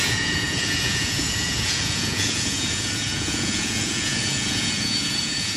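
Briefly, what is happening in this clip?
Double-stack intermodal freight cars rolling through a sharp curve. The wheels keep up a steady rumble on the rail, with high, steady flange squeal that comes and goes.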